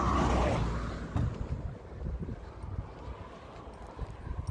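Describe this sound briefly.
A car passes on the road.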